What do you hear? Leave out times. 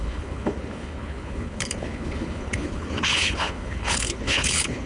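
Socket ratchet clicking in short, irregular runs as the front brake caliper's guide pin bolts are tightened, with occasional clinks of metal tools.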